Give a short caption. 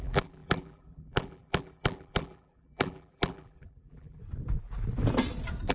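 Semi-automatic pistol fired rapidly at a practical shooting stage.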